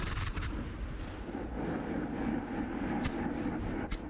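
Snowboard sliding and scraping over hard, icy snow, with wind rushing over the camera's microphone and several sharp knocks as the board or camera hits the snow.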